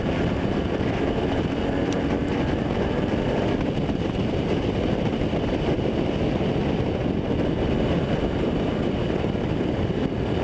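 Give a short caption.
Renegade-class race car's engine running hard under racing, heard from inside the car, its pitch rising and falling through the laps.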